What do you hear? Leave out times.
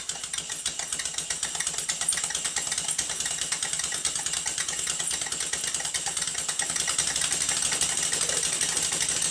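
Two Stuart S50 single-cylinder horizontal model steam engines running on compressed air: a fast even beat of exhaust puffs under a strong hiss of escaping air.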